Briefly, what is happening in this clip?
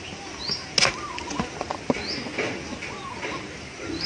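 Cleaver chopping through a banana flower onto a wooden chopping board.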